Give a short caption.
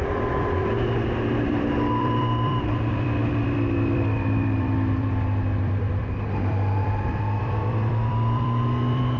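Yamaha FJR1300AE's inline-four engine pulling under acceleration.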